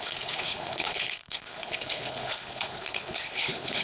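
Thin aluminium pop-can sheet crinkling and ticking in the fingers as a slit strip is bent and fitted together into a ring: a scatter of small, irregular clicks.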